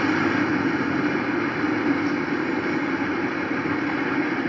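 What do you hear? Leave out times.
Steady noise of a freight train of covered hopper cars rolling past a road grade crossing, with no breaks or sharp sounds.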